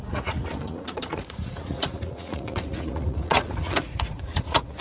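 Irregular clicks and scrapes of pliers working a spring compression clamp off a radiator hose, over a low background rumble.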